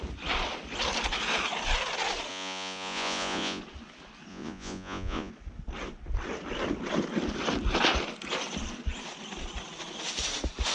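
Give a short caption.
Arrma Senton 3S RC truck's electric motor whining up and down in surges with the throttle as it drives and slides through wet snow, with tyres hissing and short knocks. Low thumps on the microphone run under it.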